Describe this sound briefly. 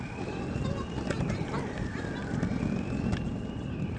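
Xootr kick scooter rolling over park pavement on its small wheels: a steady low rumble with a few sharp clicks.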